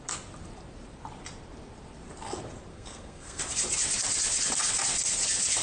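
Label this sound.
hands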